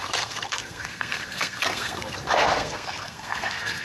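Sea water sloshing around a small fishing boat, with scattered sharp clicks and knocks from a spinning reel being cranked and the rod being handled. There is a brief rush of noise about two and a half seconds in.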